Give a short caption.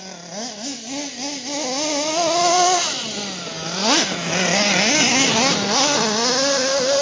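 Kyosho Mad Armour radio-controlled monster truck driving back and forth, its motor revving up and down over and over in rising and falling pitch. It grows loud several times as it comes close and drops away as it runs off down the field.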